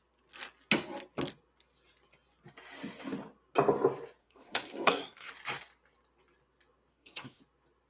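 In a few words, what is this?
knife scraping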